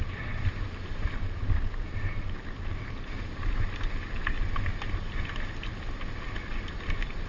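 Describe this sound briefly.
Mountain bike ridden along a bumpy dirt forest trail: a steady rumble of tyres, rattle and wind on the microphone, with a few sharp knocks from bumps.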